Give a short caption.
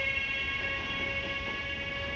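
Siemens Vectron electric locomotive pulling a loaded freight train away from a standstill, its traction converters giving a steady whine of several tones that slowly fades as it draws away. Underneath it runs the low rumble of open freight wagons rolling past, with a few clanks later on.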